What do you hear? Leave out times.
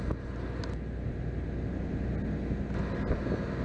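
Car ferry's engine running at a steady cruising hum, with wind buffeting the microphone.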